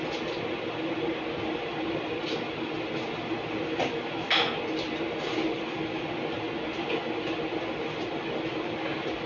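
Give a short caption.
Pot of sinigang broth simmering on a gas burner: a steady low hum and hiss.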